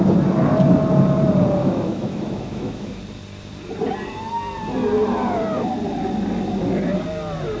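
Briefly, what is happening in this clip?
Animal-like creature cries.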